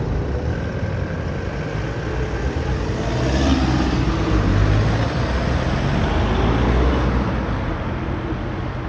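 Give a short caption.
Road traffic driving past, a truck and vans among it.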